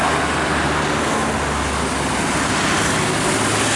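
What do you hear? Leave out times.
Busy highway traffic with small motorcycles, scooters and cars passing close by. The engine hum and tyre hiss swell and fade as each vehicle goes past.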